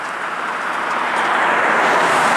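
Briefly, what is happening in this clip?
A vehicle passing by on the road.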